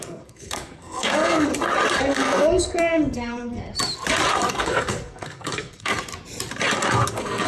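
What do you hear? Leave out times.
Fingerboard's wheels rolling and its deck clacking and scraping on a wooden fingerboard ramp, in stop-start runs of rattling clicks. A child's voice is heard briefly now and then.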